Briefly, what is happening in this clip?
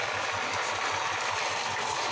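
A plastic toy truck's wheels rolling and grinding on rough concrete as it is pushed by hand.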